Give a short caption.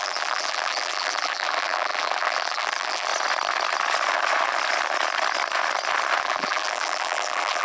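Wind rushing and crackling on the camera microphone on a moving motorcycle.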